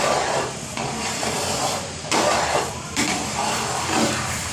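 Jaggery syrup bubbling and hissing as it boils in a pan, with a wooden spatula stirring and scraping through it a few times. The syrup is being cooked down toward the thread stage.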